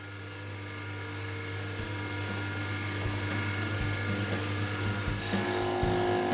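Milling machine spindle running a homemade two-insert carbide dovetail cutter through aluminium: a steady hum and whine that fades in, with a louder, higher ringing joining about five seconds in. The cut runs without chatter now that the carbide inserts' sides have been ground for more relief angle.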